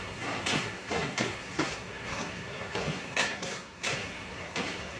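Passenger train coach wheels clattering over rail joints as the train pulls out of the station. A rapid, uneven series of sharp clacks, often in close pairs, rises over a steady rolling rumble.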